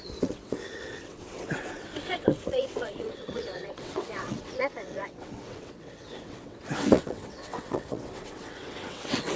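A few soft knocks and bumps as a person climbs into a white plastic paddle boat at a wooden jetty, the loudest about six and a half seconds in, under quiet, indistinct voices.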